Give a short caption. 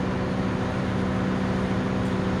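A heavy engine running steadily at idle, a constant hum with a rumble under it.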